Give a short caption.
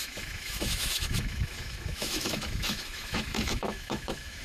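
Hands working loose plastic car trim and its clips: a run of sharp clicks and knocks over a low rumble.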